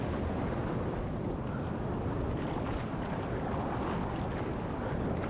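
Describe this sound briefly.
Ocean surf washing continuously against a rocky shore, a steady rush of water, with wind buffeting the microphone.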